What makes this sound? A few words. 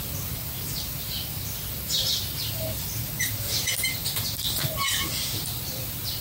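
bird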